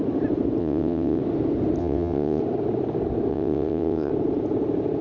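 The bow hummer (guwangan) on a big Balinese bebean kite droning steadily as the kite rides strong wind. The drone is loud and even, with a buzzing edge.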